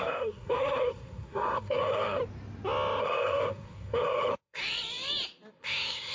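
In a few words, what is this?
animal calls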